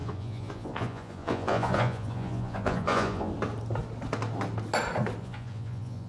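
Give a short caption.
Steel clinks and knocks as a socket and a prop shaft's universal-joint yoke are set in a bench vise and the vise is wound in to press a UJ bearing cap out.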